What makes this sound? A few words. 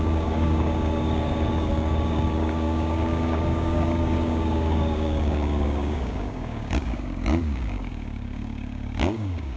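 motorcycle engine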